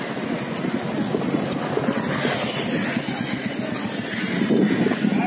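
Busy street ambience: indistinct chatter of a crowd mixed with traffic noise from passing motorbikes and other vehicles.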